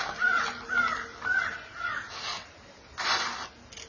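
Crow cawing, a quick series of short calls in the first two seconds, followed by a brief scraping noise about three seconds in.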